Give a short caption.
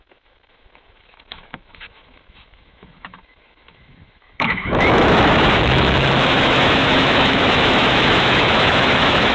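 Electric motor and propeller of a ParkZone Radian glider, heard from an onboard camera.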